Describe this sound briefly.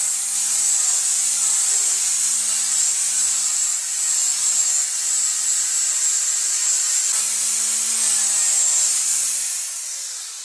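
Electric sander with a round sanding disc, running against the natural edge of an ash slab. The motor pitch wavers slightly under load.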